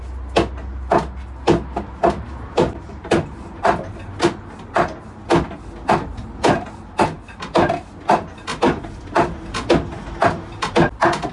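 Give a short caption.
Hands and forearms striking the wooden arms of a Wing Chun wooden dummy during hand drills.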